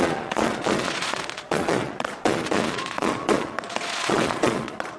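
Fireworks going off in quick succession: a string of sharp bangs, about four a second, each with a short crackling tail. The shots ease briefly near the end before a loud bang.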